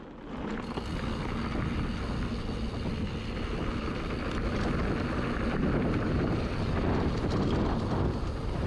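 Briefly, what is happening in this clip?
Wind rushing over the camera microphone and mountain-bike tyres rolling over a rough trail on a fast descent, with scattered clicks and knocks from the bike.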